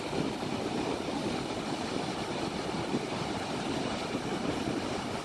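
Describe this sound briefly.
Wind buffeting the phone's microphone: a steady rumbling noise that keeps rising and falling, with no separate events.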